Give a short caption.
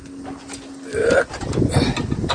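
Hand tools and metal parts knocking and clinking in irregular bursts during engine repair work.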